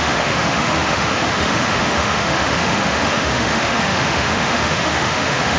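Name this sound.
creek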